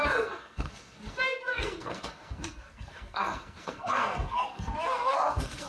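Raised voices shouting and exclaiming during a scuffle, with scattered thuds of bodies and feet on the floor.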